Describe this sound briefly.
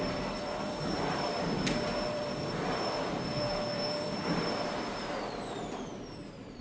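A motor running with a steady high whine.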